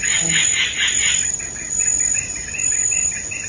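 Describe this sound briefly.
Insects chirping in a continuous high-pitched drone.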